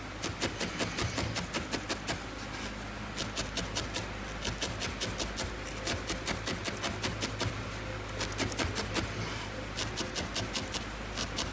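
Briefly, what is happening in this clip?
Felting needle stabbing repeatedly into wool in dry needle felting.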